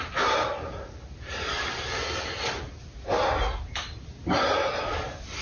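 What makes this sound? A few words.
breathing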